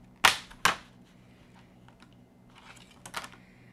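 Plastic Tombow dual-tip markers being handled: two sharp clicks about half a second apart early on, then a few faint clicks near the end.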